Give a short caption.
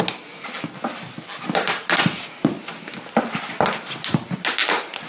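Knife blade cutting and prying into the clear plastic heel air unit of a Nike Air Max 2013.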